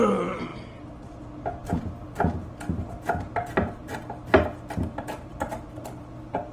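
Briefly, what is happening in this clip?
Knife chopping on a wooden cutting board.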